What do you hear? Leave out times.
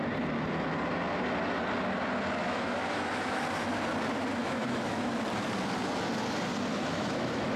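A pack of IMCA Hobby Stock race cars' V8 engines running together at pace speed as the field circles in formation, a steady dense engine sound with no breaks.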